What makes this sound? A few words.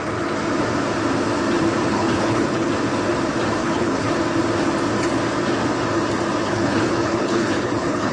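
kitchen fan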